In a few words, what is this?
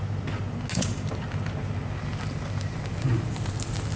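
lighter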